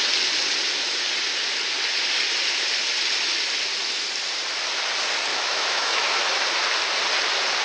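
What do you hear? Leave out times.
Sea washing against a rocky shore.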